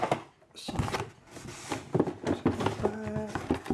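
Cardboard box and plastic blister packaging being handled and rummaged through, a run of rustling, crinkling and quick clicks and scrapes.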